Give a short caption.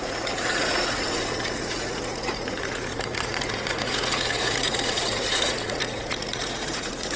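Small model locomotive's geared electric motor whirring, driving the axles through helical gears, with the wheels and wagons rattling and clicking along the track.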